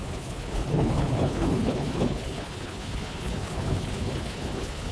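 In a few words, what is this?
thunderstorm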